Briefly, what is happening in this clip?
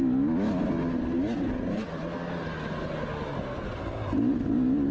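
2018 KTM 250 XC-W two-stroke dirt bike engine revving up and dropping back over and over as the throttle is opened and chopped.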